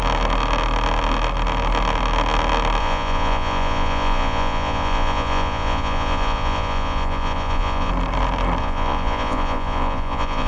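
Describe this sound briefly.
Quad bike engine running as the bike rides along, loud and steady.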